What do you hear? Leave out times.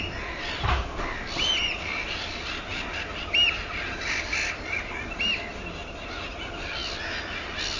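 Many wetland birds calling over one another in a dense, unbroken chorus of short overlapping calls.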